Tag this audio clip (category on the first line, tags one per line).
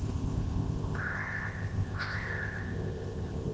Soundscapes > Nature
weather-data
sound-installation
data-to-sound
field-recording
artistic-intervention
raspberry-pi
soundscape
modified-soundscape
alice-holt-forest
Dendrophone
natural-soundscape
phenological-recording
nature